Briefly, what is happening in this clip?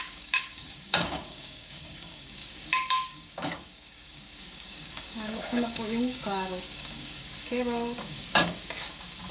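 Metal spatula and spoon scraping and clinking against a stainless steel wok as pork stir-fries in hot oil, with a steady sizzle under irregular sharp clacks of the utensils.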